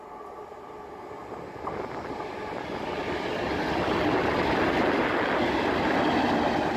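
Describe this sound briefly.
A pair of Class 37 diesel locomotives, with English Electric V12 engines, running light past without a train.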